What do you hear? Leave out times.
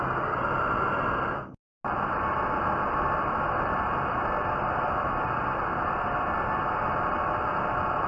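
Metal lathe running under a heavy cut in aluminium, a steady whir from the spindle and gearing mixed with the hiss of the tool cutting.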